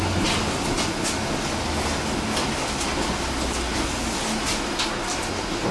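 Tram running on its rails: a steady low rumble with a hum, broken by sharp clicks about once a second.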